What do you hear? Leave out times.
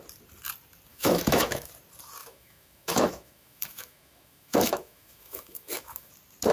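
Dried dung cakes being picked up and set down onto a pile: dull thunks with scraping and rustling between them.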